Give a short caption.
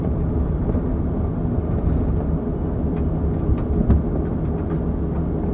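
Steady low engine and vehicle rumble inside the back seat of a police car.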